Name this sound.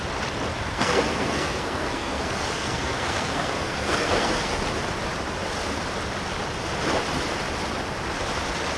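waves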